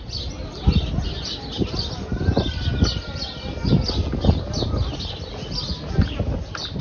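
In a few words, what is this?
bird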